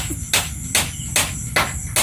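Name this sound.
knocking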